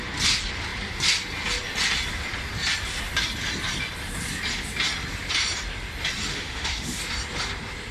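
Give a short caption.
Freight wagons rolling past close by, their wheels clicking rhythmically over the rail joints over a low rumble.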